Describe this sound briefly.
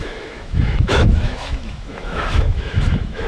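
A rock climber breathing hard in uneven bursts while hands, sleeves and shoes scuff against granite, heard close up from a helmet-mounted camera.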